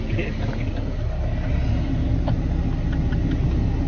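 Steady low rumble of a 4x4's engine and road noise heard inside the cabin, with a few faint knocks.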